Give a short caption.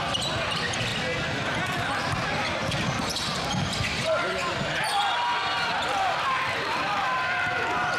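Live sound of a basketball game in a gym: the ball bouncing on the hardwood court among players' and spectators' indistinct voices, echoing in a large hall.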